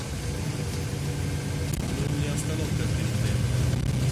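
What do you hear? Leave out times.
Inside a Mercedes-Benz O530 Citaro city bus on the move: the engine and drivetrain drone over road rumble.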